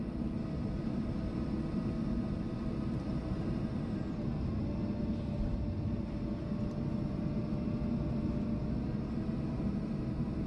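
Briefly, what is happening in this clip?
Cabin noise of a Boeing 737-800 taxiing after landing: a steady, loud rumble from the CFM56-7B engines at idle and the airframe.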